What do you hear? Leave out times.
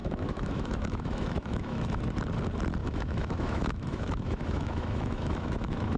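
Dirt bike engine running steadily under load while riding a singletrack trail, with a few brief dips in level.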